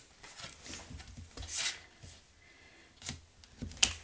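Paper oracle cards being handled and laid on a table: soft rustles and scrapes, with a sharper tap about four seconds in as a card is set down.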